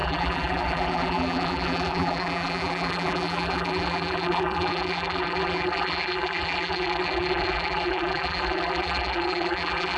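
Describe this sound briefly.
Aircraft turbine engines running steadily: a constant rush of engine noise with a steady whine, and a few high tones that slide slightly in pitch later on.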